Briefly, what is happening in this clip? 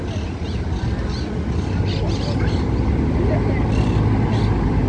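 Street traffic with a city bus's engine running close by.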